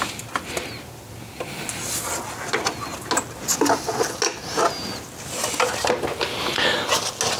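Air cleaner housing of a 1968 BMW 1602 being worked onto a Weber carburetor, giving repeated light knocks, clicks and scraping as it is shifted and pressed. It is not quite seating.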